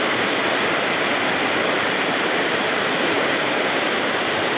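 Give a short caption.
Steady rush of a river in flood, its fast muddy water running over rocks, mixed with heavy rain.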